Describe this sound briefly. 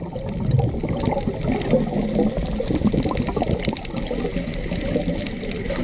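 Underwater sound picked up by a diver's camera: water bubbling and gurgling, typical of a scuba diver's exhaled bubbles.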